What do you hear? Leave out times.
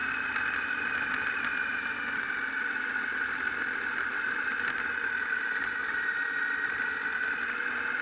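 Motorcycle engine running while riding, its pitch rising and falling with the throttle through the bends, under a steady high whine.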